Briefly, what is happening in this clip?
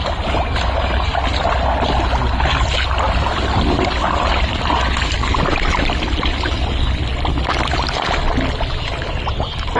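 Wading and groping in a drained pond's thick mud and shallow water: wet squelching and sloshing.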